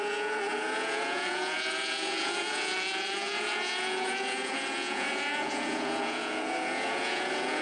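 A pack of 600cc racing motorcycles going through a corner and accelerating away. Several engine notes overlap, each rising in pitch as the bikes pull out of the bend.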